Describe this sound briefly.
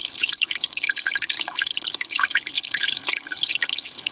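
Water turned on through a hand shower head lying submerged in a bucket, jetting and splashing up through the shallow water in a steady rush.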